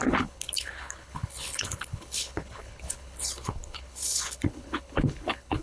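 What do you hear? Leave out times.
Close-miked ASMR eating sounds: chewing and crunching in the mouth.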